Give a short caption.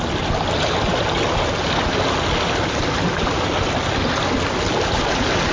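A river flowing steadily: an even, unbroken rush of running water.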